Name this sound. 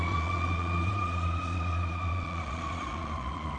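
siren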